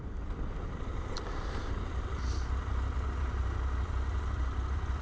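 KTM motorcycle being ridden on the road, heard as a steady low rumble of engine and riding noise.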